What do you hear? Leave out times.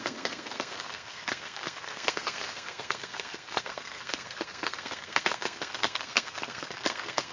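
Rain falling on the fabric of a Helsport Varanger Dome tent shelter: a dense, steady patter of drops.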